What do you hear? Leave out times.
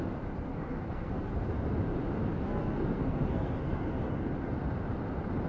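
Steady wind rush and road noise from a 125 cc motorcycle being ridden along at road speed, picked up by a helmet-mounted camera microphone.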